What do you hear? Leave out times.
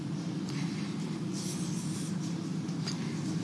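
Steady low hum.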